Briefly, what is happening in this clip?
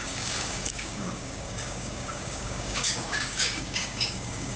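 Sushi-counter room ambience.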